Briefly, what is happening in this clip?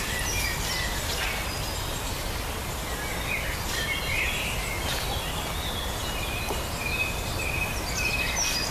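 Outdoor ambience: birds chirping and singing on and off over a low steady rumble.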